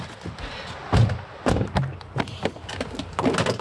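A string of knocks and thuds, the loudest about a second in, as the motorhome's cab door is opened and shut and things are handled.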